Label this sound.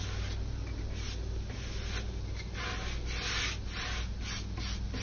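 paintbrush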